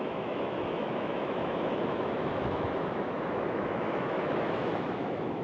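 Sea surf washing onto the beach, with wind buffeting the microphone: a steady rushing noise.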